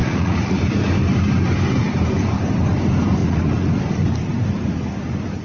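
Steady low rumble of city traffic noise picked up by a phone's microphone, easing slightly toward the end.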